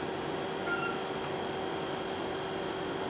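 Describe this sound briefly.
Steady mechanical hum with hiss, as from a running fan, holding a few constant tones and not changing.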